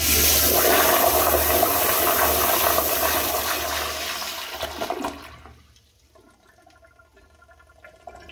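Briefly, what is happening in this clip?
Flushometer-valve flush of a 1.6-gallon Crane Whirlton siphonic toilet.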